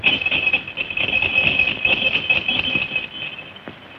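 Sleigh bells jingling in a steady high shimmer, as a horse-drawn sleigh approaches, fading out near the end.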